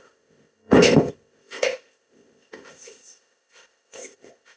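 A single heavy thump about a second in as a large glass jar packed with marinated cabbage is set down on the table, followed by a lighter knock and a few faint clinks as an aluminium pot is handled.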